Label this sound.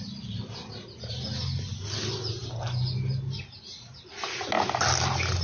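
rooster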